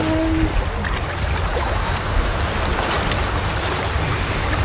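Wind buffeting the microphone over shallow sea water, with small waves and water swishing around the legs of people wading as they push a wooden boat off.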